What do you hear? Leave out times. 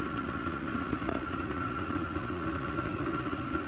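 Electric stand mixer running steadily, its motor humming with a constant whine as the beater works cookie dough while flour is added.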